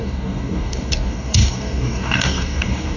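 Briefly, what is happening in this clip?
A few sharp clicks and taps of small metal tools being handled and set down.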